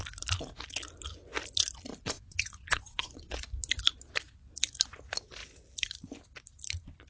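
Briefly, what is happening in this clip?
Close-up mouth sounds of soft, fudgy planet chocolate being chewed and rolled in the mouth.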